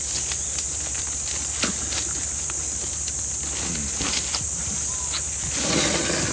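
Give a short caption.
Komodo dragons feeding on a wild boar carcass: scattered crackles and snaps of dry twigs and leaf litter as they pull and tear at it, over a steady high-pitched drone.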